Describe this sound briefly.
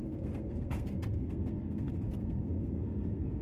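Jet airliner's engines and cabin heard from inside the aircraft.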